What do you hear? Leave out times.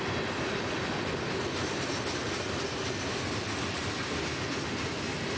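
A freight train's cars rolling past at speed, a steady, unbroken rumble and clatter of steel wheels on the rails. The consist is a mix of open hoppers, covered hoppers and coil cars.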